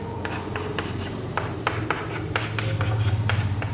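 A pen scratching and tapping as a carbon-chain structure is drawn: many short strokes and clicks, over a faint low hum.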